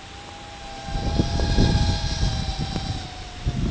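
Walkera Rodeo 110 FPV racing quadcopter's brushless motors and tri-blade propellers whining in flight: a steady high tone that dips slightly near the end. Wind rumbles on the microphone underneath.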